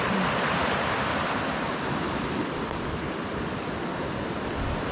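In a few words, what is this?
creek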